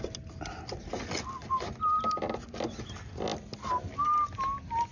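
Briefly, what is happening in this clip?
A person whistling a short, wandering tune, with several sharp knocks from work on the rails of a set of points being packed level with wedges.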